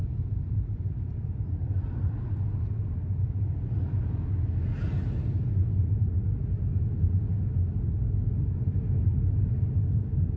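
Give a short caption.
Road noise inside a moving car's cabin: a steady low rumble of engine and tyres.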